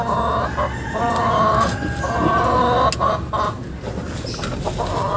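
Chickens calling: a series of drawn-out clucking calls, each lasting about a second, with a sharp click about two and a half seconds in.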